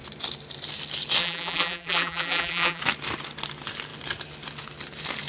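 Product packaging crinkling and rustling as it is handled and opened, a run of irregular crackles that is busiest in the first half.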